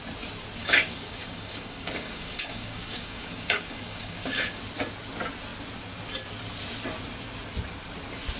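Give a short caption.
Crushed onion frying in oil in a small pressure cooker, sizzling steadily while being stirred with a spoon, with irregular clicks and scrapes of the spoon against the pot. The onion is being sautéed toward golden brown.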